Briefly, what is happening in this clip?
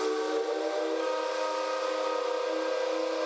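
Whistle of steam locomotive D51 2 sounding one long, steady blast: a loud chord of several tones held together.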